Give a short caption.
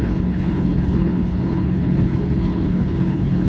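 Airbus A321 jet engines at low taxi power, heard from inside the cabin as a steady drone with a constant low hum and rumble.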